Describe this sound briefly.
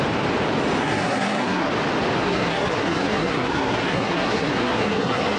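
Steady rushing noise of sea surf and wind, even in level, with no voices or distinct impacts.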